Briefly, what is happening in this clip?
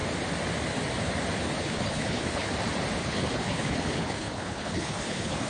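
Fast mountain creek rushing over rocks, a steady, even sound of water running high with snowmelt.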